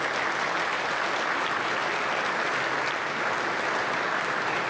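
Audience applauding, starting suddenly and holding steady throughout.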